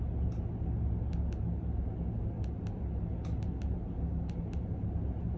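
Side volume button of a Blackview BV9900E rugged phone clicking, pressed repeatedly to step down the Android Recovery menu: about ten light, sharp clicks, several in quick pairs, over a steady low hum.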